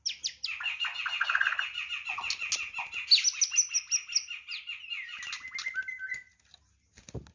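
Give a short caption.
White-rumped shama (murai batu) singing long, rich phrases of fast warbles, trills and gliding whistles, with a few short pauses.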